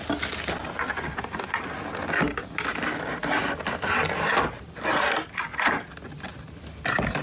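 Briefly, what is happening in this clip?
Hands peeling the plastic wrap off a cardboard product box and pulling the box open: irregular crinkling, tearing and scraping of plastic and cardboard.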